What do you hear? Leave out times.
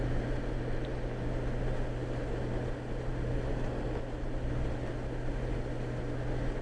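Honda GL1800 Gold Wing motorcycle cruising at a steady speed: the flat-six engine's even low drone mixed with wind and road noise.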